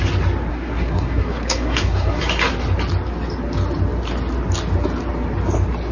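Close-up eating sounds of a person chewing rice and rotisserie chicken eaten by hand: soft wet mouth clicks and smacks, scattered and irregular. A low steady hum runs underneath.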